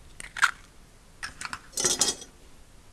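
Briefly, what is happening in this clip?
Eggs beaten in a stainless steel bowl, the utensil clicking rapidly against the metal in quick runs.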